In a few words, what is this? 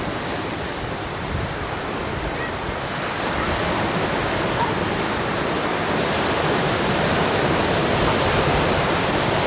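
ocean waves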